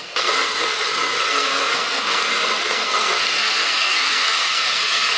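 Countertop blender blending a smoothie of fruit and greens, a steady loud whir that steps up to full loudness under half a second in as the contents break down.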